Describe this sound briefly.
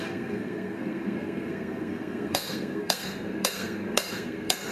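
Hand hammer striking a hand-held punch set on a red-hot steel bar on an anvil.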